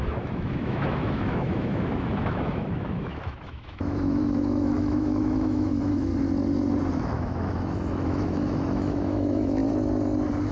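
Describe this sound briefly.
Single-cylinder motorcycle engine running while being ridden.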